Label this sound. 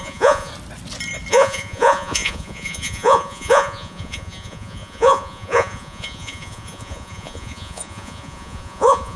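dog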